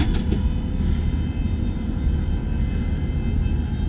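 Electric lift actuator of a 2010 Bayliner 315 Express Cruiser's engine hatch running steadily as it lowers the hatch, with a few clicks in the first half-second.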